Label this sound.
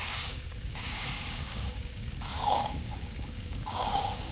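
trowel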